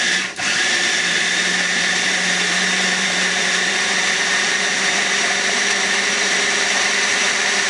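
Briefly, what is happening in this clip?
Electric hand blender's mini-chopper attachment whirring as it blends shrimp, flour, egg and green onion into a paste.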